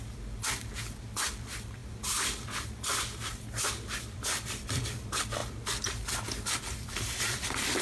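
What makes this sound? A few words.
slime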